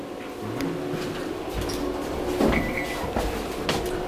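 Schindler traction elevator: a steady hum with a few soft knocks, and a short high beep about three seconds in as a button on the car's panel is pressed.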